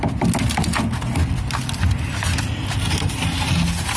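Welded wire mesh being handled and crimped around corrugated plastic drainage pipe: irregular light metallic clicks and ticks over a low rumble of handling noise.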